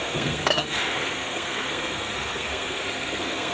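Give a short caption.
Steady workshop machinery drone, with several light metallic clinks and knocks as a metal workpiece is seated and clamped in a CNC lathe's chuck jaws.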